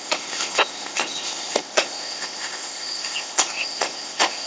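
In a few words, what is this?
chopping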